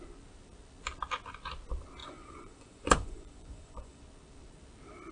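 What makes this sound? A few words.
connector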